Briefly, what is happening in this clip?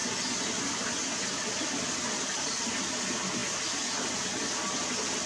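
Water running steadily over rocks in a shallow stream, a continuous rushing burble.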